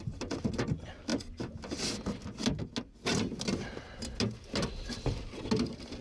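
Handling noise in a boat: rustling of clothing and gear with a string of irregular short knocks and clicks.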